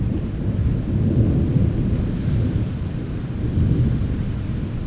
Chem. la Tessonnière den Bas, La Motte-Servolex, France - ORAGE LA TESSONNIERE STORM THUNDER
Thunder and rain on late afternoon in la Tessonnière d'en bas, in la Motte Servolex. The town where I grew up.